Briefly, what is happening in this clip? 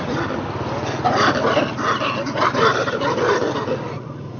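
Macaques calling.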